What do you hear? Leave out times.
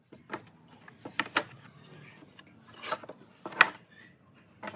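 Steel bar clamps clinking and clicking as they are set and tightened, with pine boards knocking on the workbench, in irregular sharp knocks and a couple of brief denser clatters.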